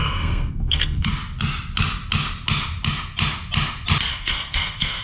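Hammer blows, about three or four a second, starting about a second in, each with a short ring: knocking out a kerfed segment of an old PVC toilet flange hub glued inside a 4-inch PVC drain pipe.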